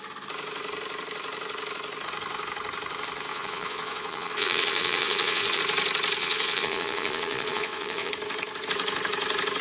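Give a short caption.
Retrol model steam dynamo plant running: its small brass steam engine turns smoothly and drives the dynamo, giving a steady, even running sound with a constant hum. The tone and loudness shift slightly a few times.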